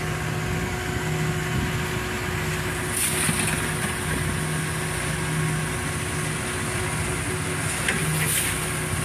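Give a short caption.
Steady engine or machinery hum holding an even pitch.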